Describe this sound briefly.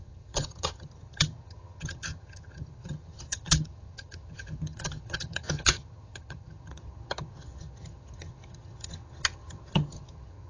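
Metal hand tool clicking and scraping in the rounded bolt heads of a Xiaomi M365 e-scooter deck, with sharp metallic clinks scattered throughout.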